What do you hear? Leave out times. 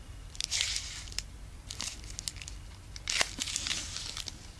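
Clear plastic wrapping on a pack of firecrackers crinkling as it is handled, in irregular short bursts.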